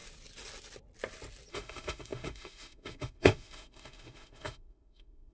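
Plastic wrapping crinkling as bagged hand tools are handled, with a run of small clicks and knocks and one sharp knock about three and a half seconds in.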